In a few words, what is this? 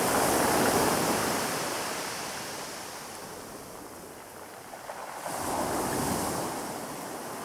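sea waves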